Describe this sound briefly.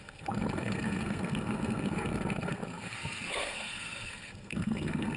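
A scuba diver breathing through a regulator underwater, heard close to the camera. Each breath is a short hiss on the inhale.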